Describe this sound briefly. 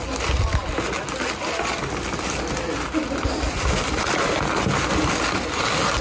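Tissue paper and a metallic gift bag crinkling and rustling in irregular bursts as hands pull the tissue out of the bag.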